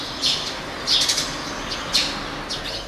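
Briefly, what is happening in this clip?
Red-rumped swallows calling: a run of short chirps and twitters, with a few louder calls that sweep downward in pitch.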